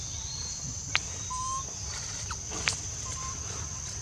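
Outdoor ambience: a steady high-pitched drone, with two sharp clicks and two short, high peeps.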